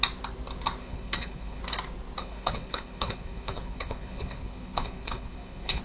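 Typing on a computer keyboard: irregular key clicks, about three a second, as a computer name is entered.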